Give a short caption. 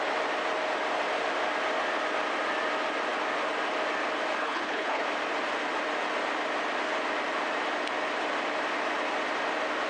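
MAN Roland Cromoman 70 web offset printing press running at a steady speed: an even, unbroken mechanical din with a few faint steady tones in it.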